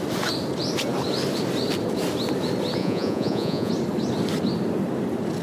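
A small bird calling in a quick run of short, high chirps, about four a second, starting about half a second in and stopping near the end. Under it, a steady low hum from the ginger tabby cat purring as it is stroked.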